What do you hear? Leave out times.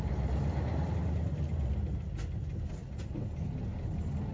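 Isuzu Erga KL-LV280L1 city bus's diesel engine running on the road, heard from on board as a heavy low rumble.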